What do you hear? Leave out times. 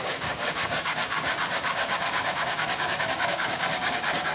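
Sandpaper rubbed by hand in fast back-and-forth strokes along the raw, layered edge of a plywood panel, a steady dry rasping.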